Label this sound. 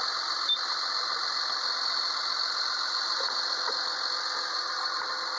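tractor engine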